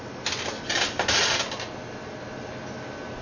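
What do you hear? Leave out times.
Metal clatter and knocks: steel meat hooks and a roasting-oven rack rattling, and metal trays set down on a stainless-steel counter.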